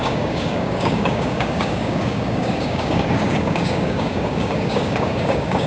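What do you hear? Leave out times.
Container freight train's wagons rolling steadily past, a continuous rumble with the wheels clicking on the track.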